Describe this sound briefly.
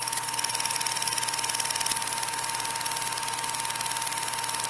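Film projector running for home movies.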